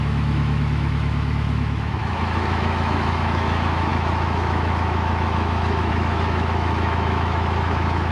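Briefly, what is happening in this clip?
A narrowboat's diesel engine running steadily at low revs, a low even hum.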